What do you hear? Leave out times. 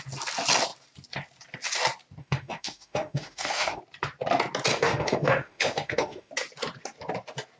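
Hands tearing open a cardboard hobby box of hockey trading cards and pulling out the wrapped packs: irregular rustling, scraping and crinkling of cardboard and pack wrappers.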